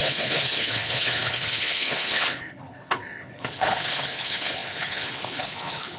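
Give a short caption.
Hot leaf-spring steel cleaver blade quenched in a bowl of water, hissing and sizzling as it hardens, with splashing as it is moved about.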